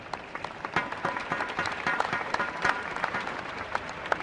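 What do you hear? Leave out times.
Arena crowd clapping and cheering.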